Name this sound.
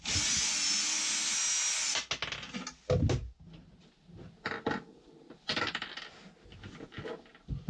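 drill-driver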